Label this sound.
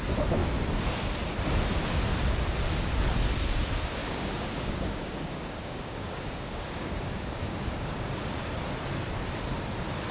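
sea surf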